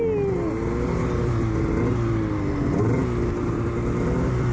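Arctic Cat two-stroke snowmobile engine under the rider, pulling through deep powder. Its pitch falls off a throttle blip at the start, then holds at part throttle with a couple of small surges.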